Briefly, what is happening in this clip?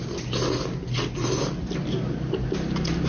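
A person eating noodles close to the microphone: several noisy slurps and chewing sounds.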